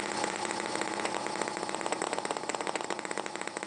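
NR-200 miniature two-cylinder four-stroke gasoline engine spinning over, a loud, fast, even train of sharp pulses that stops abruptly near the end.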